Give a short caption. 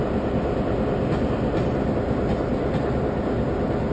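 Taiwan Railway locomotive standing close by with its machinery running: a steady, unchanging rumble with a low hum.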